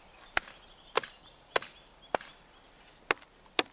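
Chopping at an old pine stump to free pine knots: seven sharp wooden strikes, about two a second, with a short pause after the fourth.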